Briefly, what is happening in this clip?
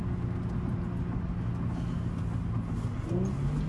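Infiniti G35's naturally aspirated VQ35DE V6 running steadily under way, heard from inside the cabin.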